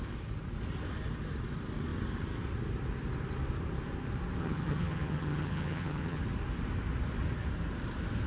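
Airbus A320 jet engines at climb thrust as the airliner climbs out after takeoff: a steady, low, rumbling jet roar.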